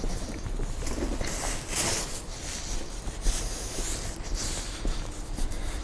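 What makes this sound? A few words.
wind noise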